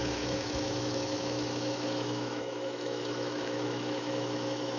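Work Sharp Ken Onion Edition knife sharpener with the Blade Grinding Attachment, its motor and belt running steadily with a constant hum and no blade on the belt.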